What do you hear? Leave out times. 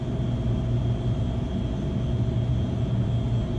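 Steady urban background hum, low and even, with a faint high whine over it.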